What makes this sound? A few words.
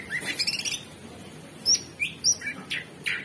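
leafbird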